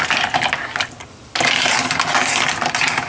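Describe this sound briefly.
Littleneck clams clattering in a pot of boiling white-wine sauce: a rapid run of hard shell clinks and bubbling pops.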